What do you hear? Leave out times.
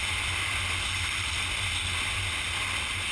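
Motorcycle cruising along a road.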